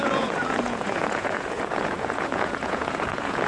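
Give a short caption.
Steady crackling outdoor noise with short, distant shouts from footballers on the pitch.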